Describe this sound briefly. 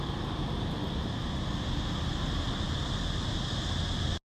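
Street ambience of distant road traffic: a steady low rumble under a constant high-pitched hum.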